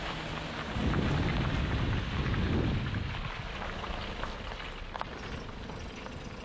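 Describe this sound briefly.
Four-wheel-drive SUV with studded tyres pulling a boat trailer out of the water.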